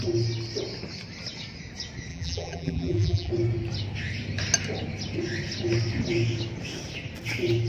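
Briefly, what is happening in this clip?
Many small birds chirping continuously.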